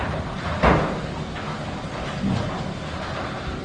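Roller garage door closing under its electric opener, a steady run of motor and door noise, with a loud clunk about a second in and a smaller knock a little later.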